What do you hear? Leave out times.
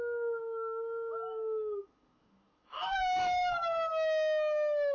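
A person and a pug howling together in two long, slowly falling howls.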